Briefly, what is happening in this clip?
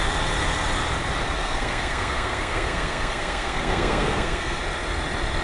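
Single-cylinder engine of a Honda CG 160 Fan motorcycle running at riding speed through city traffic, with the steady noise of surrounding cars and trucks.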